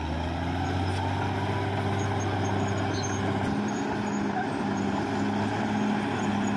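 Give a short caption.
Caterpillar D6R XL bulldozer's diesel engine running steadily.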